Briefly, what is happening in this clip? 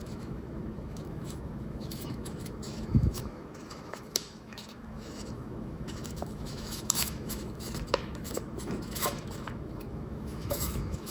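Origami paper being folded and creased by hand, heard faintly.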